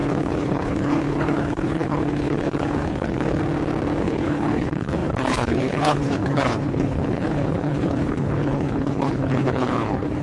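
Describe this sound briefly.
Kawasaki GPZ500S parallel-twin engine running at a steady cruise on a wet road, under a rushing hiss of wind and tyre spray on a helmet microphone.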